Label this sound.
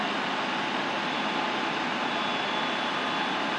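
fire engine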